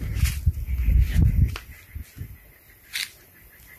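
Low bumping and rustling handling noise as a guava stick is pulled out of the soil, with a few sharp clicks, dying away after about two seconds; one short rustle about three seconds in.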